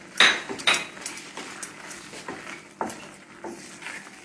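Wooden spatula stirring thick chana dal in a pan, with a few sharp scrapes and knocks against the pan: the loudest about half a second and a second in, another about three seconds in.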